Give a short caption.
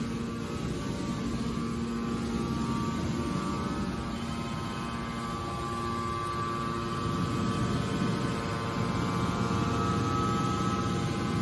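Large hydraulic scrap-metal baler running.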